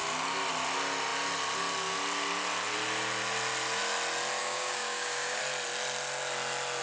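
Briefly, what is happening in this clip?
V8 engine of a hot rod pulling tractor running hard under load as it drags the weight sled.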